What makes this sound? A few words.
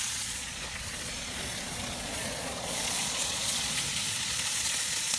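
frying bacon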